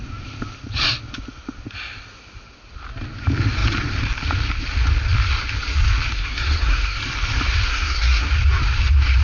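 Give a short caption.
Skis sliding and scraping over packed, groomed snow, with wind buffeting the microphone.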